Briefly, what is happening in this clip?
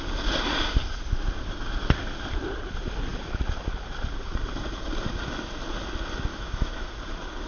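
Wind buffeting the microphone and the rushing scrape of a snowboard sliding over groomed snow, with a few sharp knocks.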